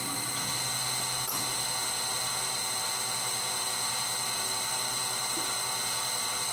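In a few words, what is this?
brush-making machine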